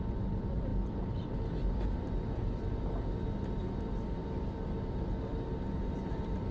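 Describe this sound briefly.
Cabin noise of an Airbus A320neo taxiing, heard from a seat over the wing: its CFM LEAP-1A engines at idle give a steady low rumble with a faint steady hum.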